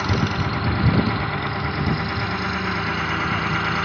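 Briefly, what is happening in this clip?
An engine running steadily at one constant speed, like a motor at idle.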